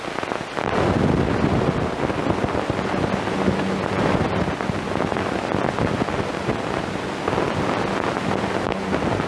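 Steady hiss dotted with many small crackles and clicks, over a faint low hum: the surface noise of an early 1930s optical sound-film track. It cuts in suddenly at the start, with a sharper click about half a second in and another near the end.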